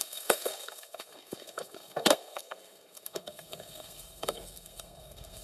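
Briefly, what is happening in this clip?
Gravel bike rolling down a dry forest dirt track: tyres crunching over leaves and stones.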